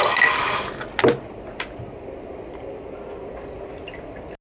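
Water sloshing in a plastic tub for under a second as a glass bottle is set mouth-down in it. A single sharp knock follows, then a faint tick. The sound cuts off suddenly near the end.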